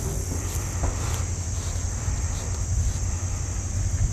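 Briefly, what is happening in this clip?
Steady high-pitched chorus of insects with a steady low rumble beneath it.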